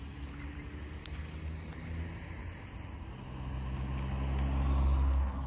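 A motor vehicle's engine running, growing louder to a peak near the end and then dropping away, with a single sharp click about a second in.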